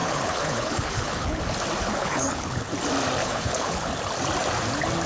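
Steady outdoor lakeshore ambience: an even rushing noise of wind and water with no distinct events.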